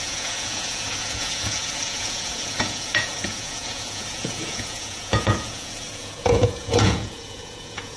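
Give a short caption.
Diced pork sizzling in a non-stick frying pan while a plastic spatula stirs and scrapes, with sharp knocks of spatula and glass lid against the pan.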